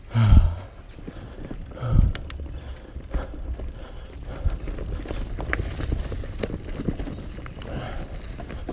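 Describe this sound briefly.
Mountain bike ridden down a dirt and leaf-covered forest singletrack: tyres rolling with a steady rumble, the chain and frame rattling, and frequent sharp knocks as it hits roots and rocks.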